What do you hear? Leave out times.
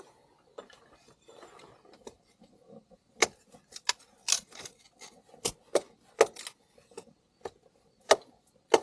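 Kindling being split with a hatchet. It starts with soft rustling.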